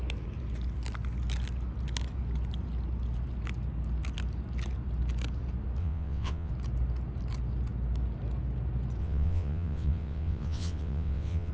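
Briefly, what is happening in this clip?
A German Shepherd chewing raw chicken bones: irregular sharp crunches and cracks, over a steady low rumble.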